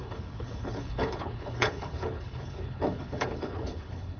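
Handling noise of a small rigid 3D-printed plastic part and rubber tubing being pushed and worked into place by hand: a few short, scattered clicks and rubs over a steady low rumble.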